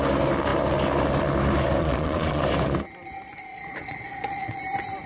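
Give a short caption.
Helicopter running close by, hovering low over a helipad.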